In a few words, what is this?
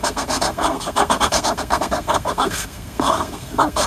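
marker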